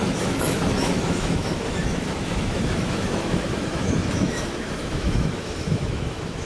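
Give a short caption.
Freight train of covered sliding-wall wagons and open high-sided wagons rolling past close by: a steady rumble of steel wheels on the rails with brief high squeaks here and there.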